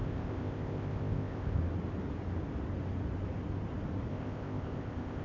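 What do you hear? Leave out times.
Steady outdoor background noise.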